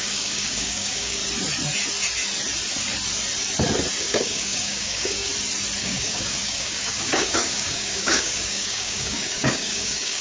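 Steady sizzle of food frying in oil in pans, with several sharp clicks of a utensil against a pan, the last one about nine and a half seconds in.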